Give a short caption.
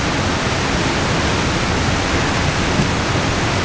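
Steady rush of a mountain stream's running water, an even hiss that does not change.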